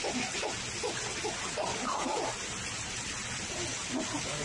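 A baby giggling and squealing in short bursts, the loudest squeal about two seconds in, over a steady hiss.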